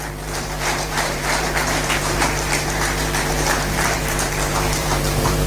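Audience applauding: dense clapping that swells at the start and cuts off abruptly near the end.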